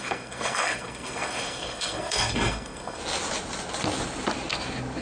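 A plasma TV's power supply circuit board being lifted out of the metal chassis by hand: rustling and scraping of the board and its cables, a loud knock about two seconds in, then a couple of light clicks.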